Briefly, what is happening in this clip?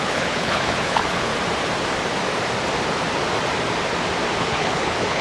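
Split Rock River rapids rushing over rock ledges, a steady even roar of water.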